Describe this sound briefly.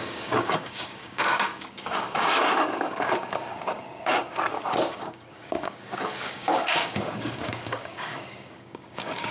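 Plastic shrink-wrap being torn and crumpled off a sealed trading-card box, in uneven crackling bursts, with cardboard box handling in between.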